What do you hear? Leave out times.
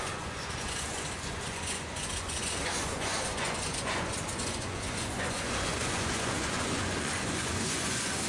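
Freight cars of a long mixed freight train rolling past close by: a steady rumble of steel wheels with a rapid clickety-clack over the rail joints.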